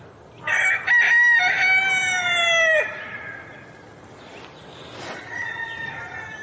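A rooster crowing once, a loud call of about two and a half seconds whose pitch drops at the end. Fainter, shorter calls come before and after it.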